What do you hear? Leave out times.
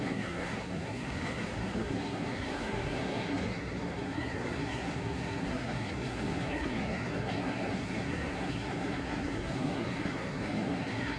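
Freight train of covered hopper cars rolling past at close range: steady, loud noise of steel wheels on the rails as car after car goes by.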